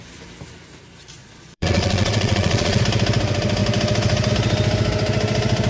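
Engine of a tempo, a small shared passenger vehicle, running loudly with a fast, even throb while riding in it. It cuts in abruptly about one and a half seconds in after quieter street noise and drops away near the end.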